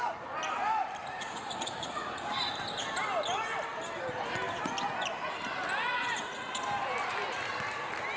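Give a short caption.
Basketball game in a large, echoing hall: many overlapping voices of players and spectators calling and chattering, with frequent thuds of a basketball bouncing on the hardwood floor.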